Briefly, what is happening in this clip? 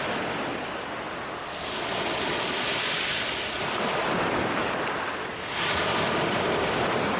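Sea waves breaking and washing up a pebble beach, rising and falling in repeated swells.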